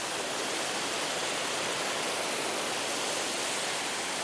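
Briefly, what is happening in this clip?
Waterfall pouring: a loud, steady rush of falling water.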